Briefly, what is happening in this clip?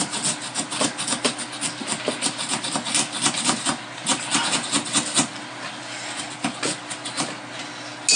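Small serrated pumpkin-carving saw sawing through the pumpkin's rind around the stem, a long run of quick, irregular rasping strokes.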